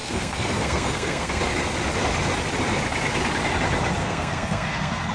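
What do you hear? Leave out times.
Passenger train coaches passing at speed.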